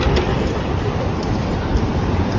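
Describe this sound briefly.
Busy city street ambience: a steady rumble of road traffic, with a few faint clicks.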